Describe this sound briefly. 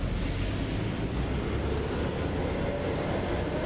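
Steady rumble of riding a motorcycle through city traffic: the bike's engine running under wind and road noise.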